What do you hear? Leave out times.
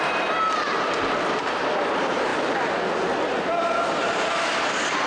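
Ice hockey rink sound during play: a steady hiss of skates on the ice with a few faint voices calling out.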